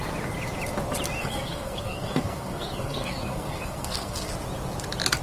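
Small birds chirping in quick, short calls over a steady outdoor background hum, with a few faint clicks near the end.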